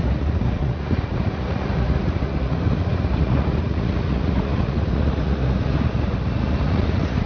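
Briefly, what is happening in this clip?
Steady wind rush over a GoPro microphone on a moving Yamaha Tracer 7 motorcycle, with the bike's 689 cc parallel-twin engine running underneath.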